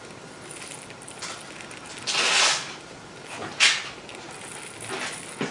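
A small spoon scooping and sprinkling diamond dust glitter from a metal tin: a short gritty rattle about two seconds in, then a sharp clink against the tin about a second later, with a few faint ticks near the end.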